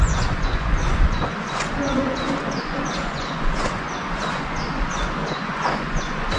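Woodland birdsong: several small birds calling, with short, high, repeated chirps, many falling in pitch. Under it, a low rumble fades out about one and a half seconds in and returns near the end.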